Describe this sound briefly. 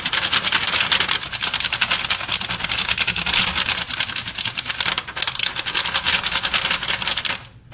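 Rapid back-and-forth scribbling strokes of a drawing tool rubbing over paper laid on a textured coin purse, making a texture rubbing.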